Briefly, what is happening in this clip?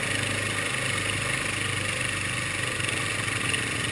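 ATV engine running steadily at low throttle as the quad wades through a muddy, water-covered trail.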